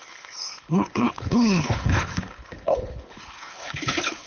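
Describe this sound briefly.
Sweet potatoes being piled into the metal pan of a hanging scale, knocking and rustling against the metal in several short spells.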